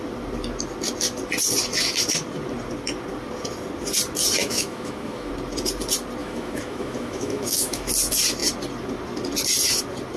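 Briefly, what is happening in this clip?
A knife peeling a raw jicama: irregular short scrapes and snips as the blade cuts under and strips off the skin.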